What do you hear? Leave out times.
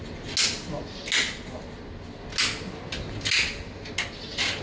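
Removable mosquito-net panel and its frame giving sharp clicks and snaps as it is pulled free at the top of its track.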